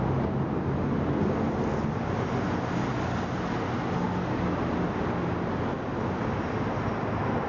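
A large vehicle engine running steadily, a loud, constant rumble with a low hum under it.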